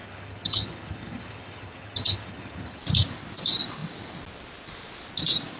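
Five faint, sharp computer mouse clicks, irregularly spaced, against near silence.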